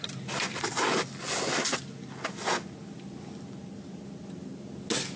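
BB gun being handled, with a few soft scrapes and rustles, then a single sharp snap about four and a half seconds in as it fires.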